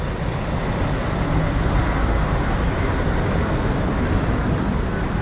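Steady street background noise, with traffic running.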